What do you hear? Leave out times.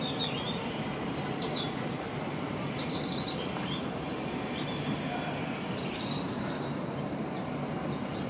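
Small birds chirping and singing in short, high calls scattered throughout, over a steady low outdoor background noise.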